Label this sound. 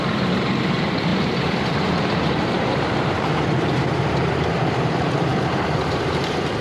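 tractor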